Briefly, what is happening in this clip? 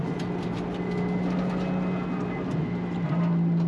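Drift car's engine heard from inside the cabin, holding steady revs.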